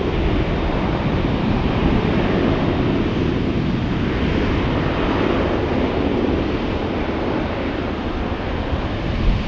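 Boeing 787-9's GEnx-1B turbofan engines running at taxi power, heard at a distance as a steady rushing noise without a clear whine.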